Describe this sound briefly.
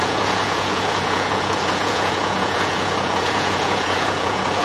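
A truck engine running steadily at idle.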